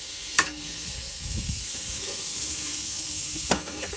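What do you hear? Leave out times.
The meat, tomato and vegetables of a paella sofrito sizzle in the pan with a steady frying hiss while they are stirred together.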